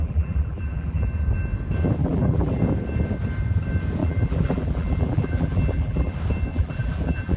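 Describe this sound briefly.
BNSF freight train of pipe-loaded flatcars rolling past a grade crossing.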